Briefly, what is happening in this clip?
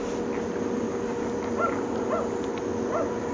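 A dog barking, about eight short barks in two loose runs with a pause between them, over a steady low hum.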